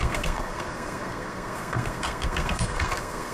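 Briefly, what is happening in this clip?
Computer keyboard keystrokes typing a file name, in short irregular runs of clicks.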